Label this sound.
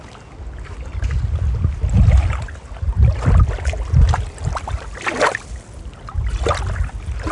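wind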